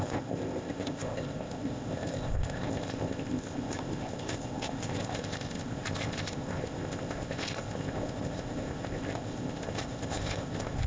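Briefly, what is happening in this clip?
Hydraulic bottle-jack pipe bender being worked on steel tube, giving scattered metallic clicks and knocks.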